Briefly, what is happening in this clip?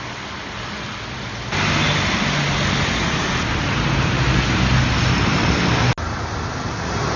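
Street traffic: vehicle engines running and passing, with a low engine hum.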